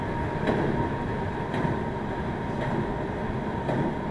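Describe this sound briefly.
Meitetsu 1700 series electric train with a Toshiba IGBT VVVF inverter, running at a steady speed. A steady high whine sits over the wheel and track rumble, with scattered rail-joint clicks.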